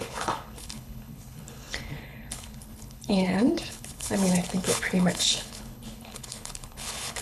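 Paper gift wrapping crinkling and rustling as the package is handled and opened, with short tearing sounds. A few short wordless vocal sounds come about halfway through.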